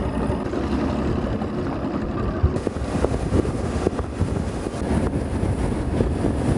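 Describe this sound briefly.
Bass boat running at speed: the outboard motor's steady engine noise mixed with wind and water rushing past the hull. The sound shifts abruptly several times where stretches are cut together.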